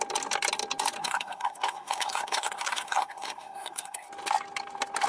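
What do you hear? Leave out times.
Irregular metallic clinks, clicks and knocks from a Panasonic washing machine's outer tub being fitted back into the cabinet and its suspension springs being hooked on.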